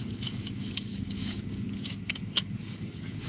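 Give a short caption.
About a dozen light, irregular metallic clicks and clinks as a tent's center pole is handled and fitted into place, over a steady low hum.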